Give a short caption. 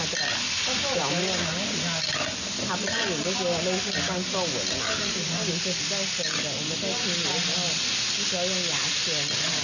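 Chestnuts and garlic being stir-fried in hot oil in a wok: a steady sizzle, with the spatula scraping and knocking against the pan again and again.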